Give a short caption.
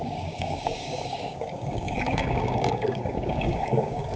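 Muffled underwater rushing and gurgling of water, heard through an underwater camera.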